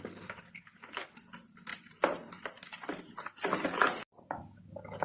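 Wooden spoon stirring a milk-and-oil liquid in a plastic mixing bowl, with irregular light clicks and taps of the spoon against the bowl. The sound cuts off suddenly a little after three and a half seconds in, leaving only faint scattered ticks.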